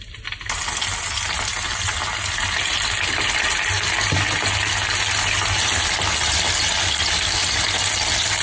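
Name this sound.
frying food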